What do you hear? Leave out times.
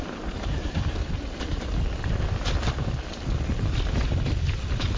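Wind noise on the microphone of a mountain bike descending a dirt trail at speed, over the steady rush of its tyres on wet dirt. Scattered clicks and rattles come from the bike over bumps.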